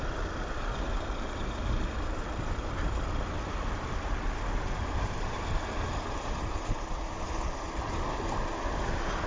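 Honda NXR Bros 160 motorcycle being ridden: a steady rush of wind and road noise over the running single-cylinder engine.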